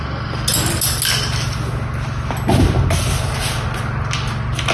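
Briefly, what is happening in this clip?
Handling noises as small printer and conveyor parts are unpacked and fitted: scattered clicks and knocks with crinkling of plastic packaging.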